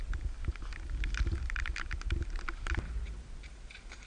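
Wind buffeting the microphone, with scattered light taps of rain striking the camera.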